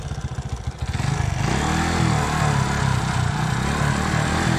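Small step-through motorcycle's engine running at a low idle, then revved from about a second in, its pitch rising and falling with the throttle.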